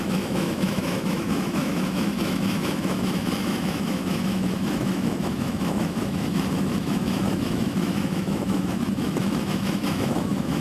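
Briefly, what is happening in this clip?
Steam-hauled train pulling away and running on, a steady rumble of wheels and rushing air heard through an open carriage window.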